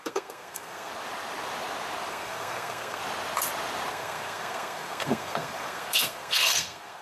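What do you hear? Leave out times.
Ryobi cordless impact wrench zipping at 5/8-inch nuts in short trigger bursts.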